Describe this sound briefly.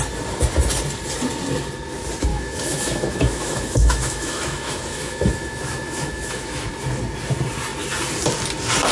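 Cardboard box and packing being handled as a boxed laser engraver is lifted out: cardboard rubbing and scraping against the machine's casing, with irregular knocks and thumps.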